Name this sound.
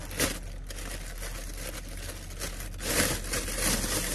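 food packaging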